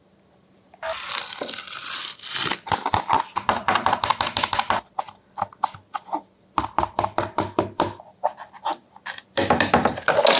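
Fingers scraping and rubbing over the rough, melted-in weld seam of a hard plastic tray, with the tray being handled: starting about half a second in, a scratchy rasp and then quick runs of sharp clicks and knocks.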